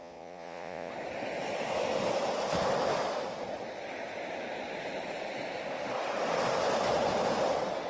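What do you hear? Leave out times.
Small sea waves breaking and washing up a sandy beach.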